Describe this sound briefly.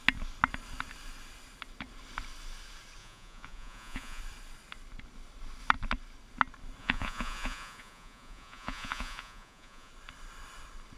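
Skis sliding and turning on soft, unfrozen snow.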